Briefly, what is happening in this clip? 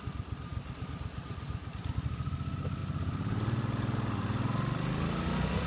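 Suzuki Boulevard C50's 805cc V-twin engine under way with wind rush on the microphone.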